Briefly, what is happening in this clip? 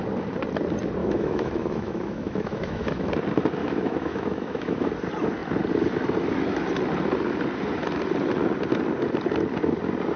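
Dog sled travelling over snow: a steady rushing noise from the moving sled.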